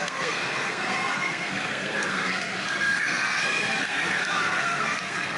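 Crowd of spectators in an arena shouting and cheering, many voices overlapping at a steady level.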